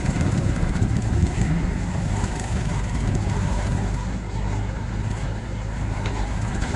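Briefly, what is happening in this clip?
Diesel engines of a farm tractor and a JCB 3DX backhoe loader running steadily at a constant low pitch while the backhoe digs.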